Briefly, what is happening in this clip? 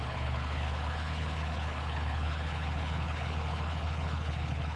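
Fendt 1050 Vario tractor's big six-cylinder diesel working steadily under heavy load as it pulls a Farmet Softer 11 disc harrow, with the rush of the discs and tyres through the soil.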